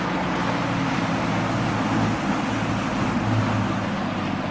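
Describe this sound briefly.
Outboard motor of a small fishing boat running steadily under way, with wind and rushing water.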